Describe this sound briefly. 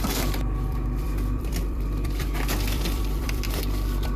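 Steady low hum of a freezer with the door open while plastic-wrapped foam trays of raw chicken are slid in.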